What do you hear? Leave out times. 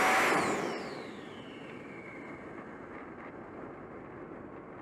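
Turbocharger of a GTP's engine with a loud whoosh.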